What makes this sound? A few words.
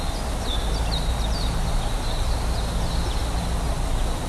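bird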